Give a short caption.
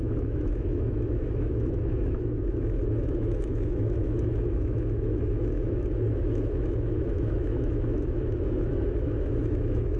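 Road bike at speed: a loud, steady rush of wind over the handlebar-mounted camera's microphone, mixed with tyres rolling on asphalt.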